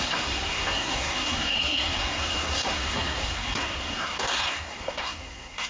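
A metal spoon clinking and scraping against a steel food tray as shawarma chicken is scooped into a pita. It gives several sharp clinks over a steady low rumble of kitchen background noise, which fades near the end.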